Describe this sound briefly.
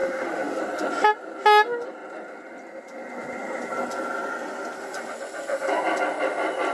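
The steampunk pram's steam-engine effect runs with a fast, even chugging.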